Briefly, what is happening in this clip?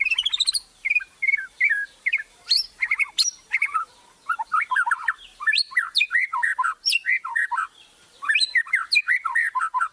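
Caged white-rumped shama (murai batu) singing.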